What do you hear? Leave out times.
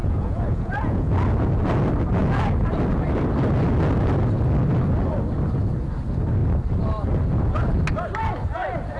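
Wind buffeting the microphone in a loud, steady low rumble.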